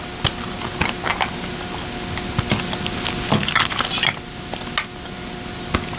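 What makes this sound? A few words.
bricklaying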